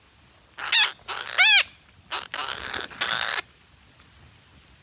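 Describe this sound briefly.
Several red-breasted parakeets calling.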